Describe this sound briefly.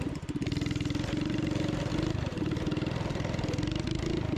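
Small engine of a motorized drift trike running, heard from the rider's seat, its pitch holding steady with slight rises and dips.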